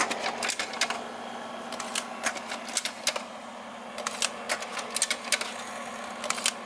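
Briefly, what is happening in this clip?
Slide projector and camera fired in turn by an automatic trigger.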